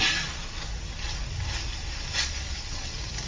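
Wooden spoon stirring shredded plantain peel through a thick tomato sauce in a cast-iron skillet, with a few soft wet scrapes over a faint sizzle.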